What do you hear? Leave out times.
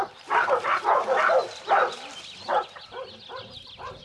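Dogs barking.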